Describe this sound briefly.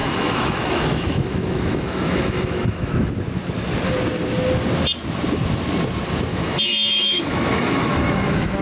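A line of large farm tractors (Fendt, John Deere and New Holland) driving past one after another, their diesel engines running under load with tyre noise on the lane.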